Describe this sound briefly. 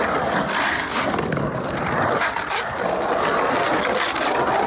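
Skateboard wheels rolling and carving across the walls of an empty concrete swimming pool, the rolling rising and falling as the riders pump through the bowl, with repeated sharp knocks of the boards.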